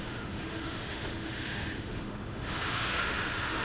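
Two people breathing deeply in a counted breathing drill: a quiet, drawn-out breath at first, then a louder, airy rush of breath starting about two and a half seconds in.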